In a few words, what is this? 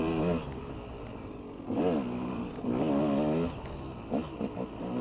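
dirt bike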